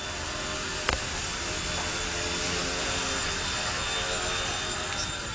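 Eachine E119 mini electric RC helicopter hovering, its rotors and motor giving a steady whir with thin steady tones. One faint click about a second in.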